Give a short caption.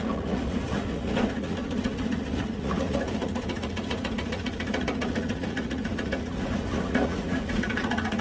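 Stainless-steel Denshin onion and cassava slicing machine running steadily, its blade rapidly slicing shallots pressed down the feed tube.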